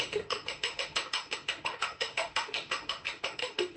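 Two raw eggs being beaten in a white ceramic bowl with a metal utensil: rapid, even clicks of metal striking the bowl, about seven a second.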